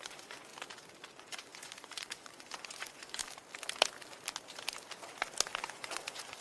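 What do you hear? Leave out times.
Wood fire burning in a fireplace.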